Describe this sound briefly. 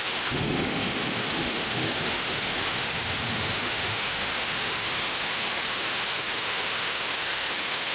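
Steady rain falling on maple leaves, an even hiss.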